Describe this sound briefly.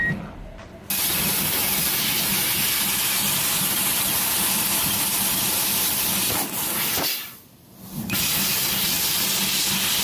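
Fiber laser cutting head blowing assist gas through its nozzle while cutting sheet metal.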